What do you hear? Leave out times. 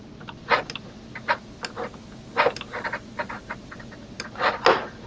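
Computer mouse clicking: irregular sharp clicks, some in quick clusters.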